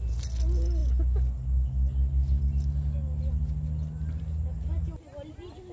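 A nearby motor engine running low and steady, then cutting off suddenly about four and a half seconds in.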